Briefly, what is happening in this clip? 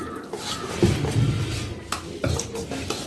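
A wire whisk beating thick cake batter in a stainless steel bowl: quick, irregular scraping strokes with clicks of the whisk's wires against the metal.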